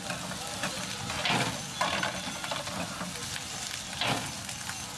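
Fried rice cooking in a large black wok over a gas burner: a steady sizzle, broken by three short louder strokes, twice about one and a half to two seconds in and again about four seconds in.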